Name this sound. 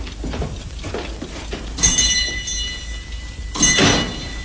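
bell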